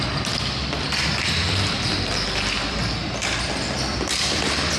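Ball hockey play: a handful of sharp knocks from sticks and the ball on the court, spaced irregularly over steady background noise.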